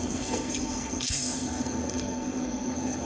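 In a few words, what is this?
lighter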